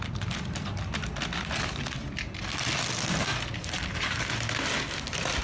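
Clear low-density polyethylene plastic bag crinkling and crackling as hands handle it and pull it back from a cardboard box, with a louder stretch of rustling about two and a half seconds in.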